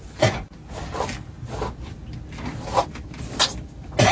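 A few brief handling noises, small clicks and rustles a second or so apart, in a small room; the loudest comes near the end.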